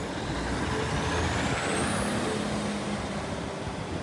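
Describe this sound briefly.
A Class 156 diesel multiple unit running past over the level crossing.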